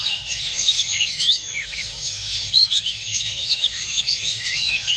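Oriental magpie-robin singing amid a dense chorus of other caged songbirds: a continuous, overlapping stream of quick rising and falling whistles and chirps.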